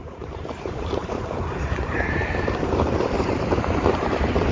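RC rock crawler climbing a pile of loose crushed stone: a steady crunch of tyres in the gravel and small stones trickling, getting louder after about half a second, with a brief thin whine a little after two seconds in. Wind rumbles on the microphone underneath.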